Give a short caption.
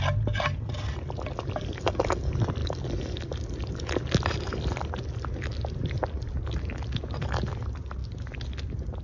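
Onions and turmeric sizzling in a frying pan.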